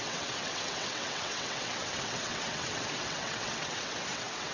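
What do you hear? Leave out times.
Rain falling steadily.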